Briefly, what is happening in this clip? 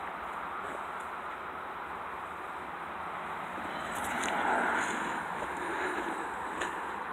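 Outdoor walking noise picked up by a handheld camera.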